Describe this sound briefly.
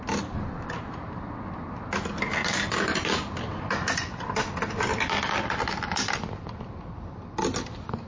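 Hand-cranked LEGO marble run clattering.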